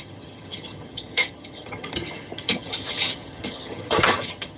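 Light clicks and clinks of hand tools, a soldering iron and long-nose pliers, being handled against the frame plate and workbench while soldering ESC wires, with a sharper tap about four seconds in.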